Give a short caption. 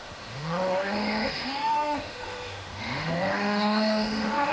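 Cattle mooing.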